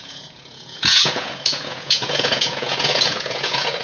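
Metal Fight Beyblade tops spinning in a plastic stadium: a quieter whir, then about a second in a loud clash starts a continuous rattling, clicking scrape of the metal tops hitting and grinding against each other until near the end.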